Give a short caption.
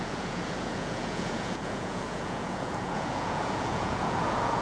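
Surf breaking and wind buffeting the microphone, a steady rushing noise.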